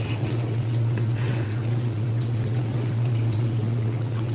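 A corgi puppy licking peanut butter off its lips, a short wet smack at the very start and faint lip clicks after, over a steady low hum and hiss.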